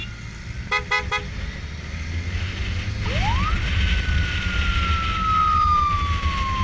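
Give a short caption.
Kawasaki Versys 1000 inline-four motorcycle pulling away and riding on a dirt road, its engine rumble and the wind noise growing steadily louder as it picks up speed.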